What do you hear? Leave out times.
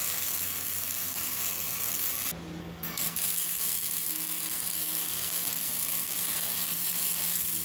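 Hobart Handler 125 wire-feed welder running flux-core wire, its arc crackling and sizzling steadily as a bead is laid on steel.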